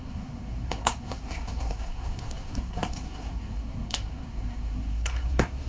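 Scattered light clicks and taps, about half a dozen, from a small precision screwdriver and tiny screws being handled while the screws holding a laptop's cooling fan are removed.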